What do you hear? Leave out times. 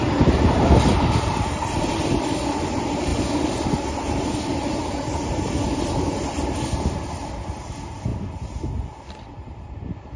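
Electric suburban passenger train passing close by, its wheels running on the rails.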